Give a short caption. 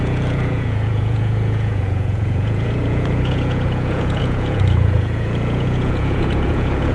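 Yamaha Xeon 125 scooter's single-cylinder engine pulling away from idle and running steadily under way.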